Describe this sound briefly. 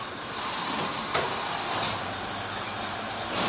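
Capstan lathe running, a steady high whine over the machine's noise, with a few sharp clicks along the way.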